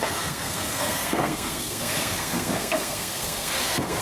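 CK124 steam tank locomotive letting off a loud, steady hiss of steam. A couple of sharp metallic knocks come through it, about a second in and near the end.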